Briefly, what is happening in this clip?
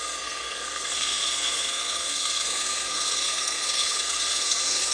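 Sandpaper rubbing against a turned wooden box spinning on a wood lathe: a steady sanding hiss over the lathe's steady running tone. The hiss breaks off briefly a few times.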